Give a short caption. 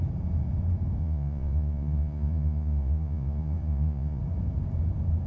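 Steady low rumble of cabin noise inside an Embraer ERJ-140 regional jet on approach, from the airflow and its two rear-mounted turbofans.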